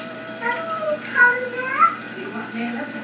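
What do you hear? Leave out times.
A small child's high-pitched whiny vocalizing: a few short cries that glide up and down in pitch, played back from an old home video through a TV speaker.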